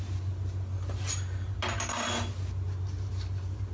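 Metal R41 safety razor being handled: a light metallic click at the start and another a little over a second in, then a short louder clattering rustle about two seconds in, over a steady low hum.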